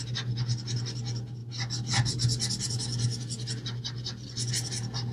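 Felt tip of an Ohuhu alcohol marker scratching softly across paper in short, irregular coloring strokes, over a low steady hum.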